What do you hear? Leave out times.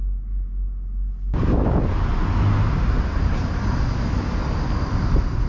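A low steady hum.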